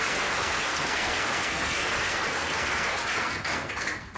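Audience applauding: a dense, steady clapping that dies away about four seconds in, ending with a few last scattered claps.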